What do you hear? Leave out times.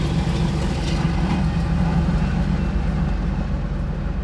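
Autorack freight train rumbling past over the rails.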